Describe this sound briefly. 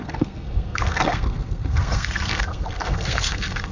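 Shallow seawater sloshing and splashing in a tidal pool among oyster-crusted rocks, with many short clicks and scrapes over a low steady rumble.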